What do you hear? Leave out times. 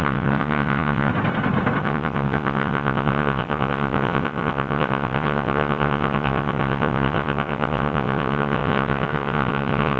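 Heavy earthmoving machinery at work: the diesel engines of a Caterpillar D11R crawler dozer and a wheel tractor scraper running under load, a steady engine noise with a rapid clatter.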